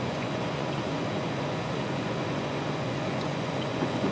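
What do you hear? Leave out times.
Steady mechanical background hum and hiss with no distinct events.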